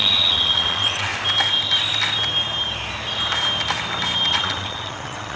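Insects trilling in high, steady tones that break off and start again, over a low steady hum.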